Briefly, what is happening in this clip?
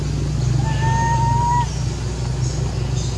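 Steady low engine hum throughout.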